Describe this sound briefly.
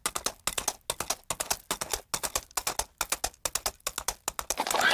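Horses galloping.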